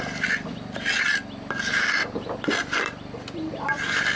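Repeated scraping strokes, about five of them, each around half a second long with short pauses between.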